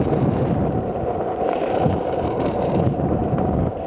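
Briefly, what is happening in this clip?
Freebord wheels rolling fast on rough asphalt, a steady roar that lasts throughout, with wind buffeting the microphone.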